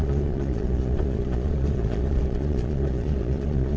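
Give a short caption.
Steady rumble of an Airbus A330-300's engines and airframe heard inside the passenger cabin, with a constant hum over the low noise.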